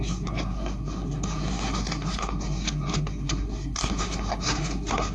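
Pencil scratching on paper in short, irregular strokes, a few louder ticks about three and a half and four and a half seconds in, over a steady low electrical hum.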